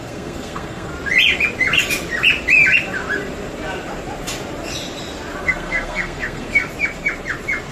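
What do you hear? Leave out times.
Small pet parrots chirping.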